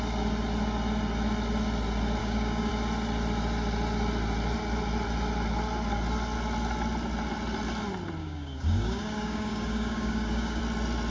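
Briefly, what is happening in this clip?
Heavy earthmoving machine's diesel engine running hard and steady.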